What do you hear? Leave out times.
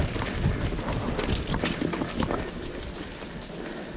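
Mountain bike riding over a dirt trail: wind buffeting the microphone with a steady rumble, and constant rattles and knocks from the bike over rough ground.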